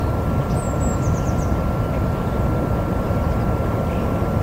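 Steady low outdoor rumble, with a brief run of short high chirps about a second in.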